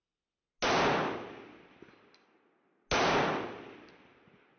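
Two shots from a French MAS 49/56 semi-automatic rifle in 7.5×54mm French, a little over two seconds apart. Each sharp report trails off in an echo over about a second and a half.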